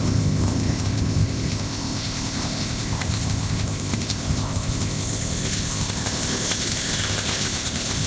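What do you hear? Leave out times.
Slices of beef sizzling on a tabletop barbecue grill, over a steady low hum.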